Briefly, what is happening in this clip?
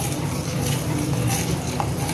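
A metal ladle stirring curdled milk in a stainless steel pot: faint soft stirring with scattered light clicks of the ladle against the pot, over a low steady hum. The milk, curdled with lemon juice, is splitting into curds and whey.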